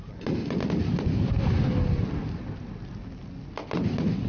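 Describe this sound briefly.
Aerial firework shells bursting overhead in three volleys of sharp bangs.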